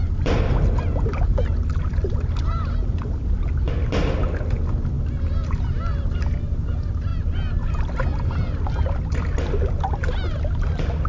New road into Saemangeum wetland area, inside Saemangeum seawall - Steel fence across wetland
Inside the Saemangeum seawall, a 7ft steel sheet wall runs beside new roading into the tidal wetland.
Jeollabuk-do, South Korea, 4 May 2017